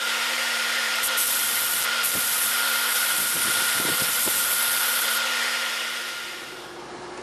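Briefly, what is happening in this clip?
Wood lathe spinning a sugar maple bowl while a gouge cuts the inside, a steady hiss of shaving over the lathe's hum.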